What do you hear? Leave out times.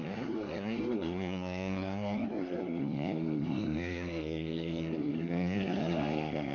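Several motocross dirt bike engines running and revving on a dirt track, their pitch repeatedly rising and falling as the riders open and close the throttle, with more than one bike heard at once.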